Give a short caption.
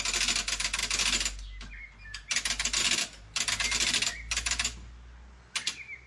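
A motor-driven machine or tool runs in bursts with a rapid mechanical clatter over a low hum, after a few separate sharp knocks.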